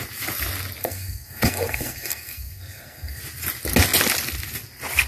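A hoe chopping into soil and leaf litter in spaced strikes, the loudest about one and a half seconds in and again about four seconds in.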